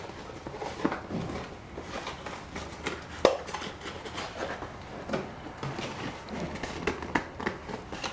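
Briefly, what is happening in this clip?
A cardboard graphics-card box and its packaging being opened and handled.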